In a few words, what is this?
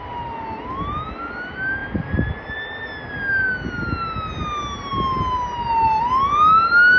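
siren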